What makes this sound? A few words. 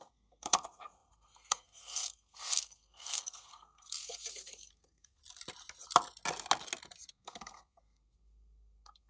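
slime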